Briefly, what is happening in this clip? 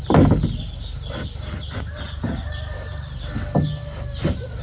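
Scattered sharp knocks and taps, a few of them loud, over a steady high-pitched whine. Chickens cluck now and then in the background.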